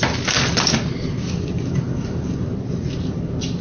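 Large metal square being shifted on a craft mat against a wooden frame: a short scrape and tap about half a second in, then only a faint steady room hum.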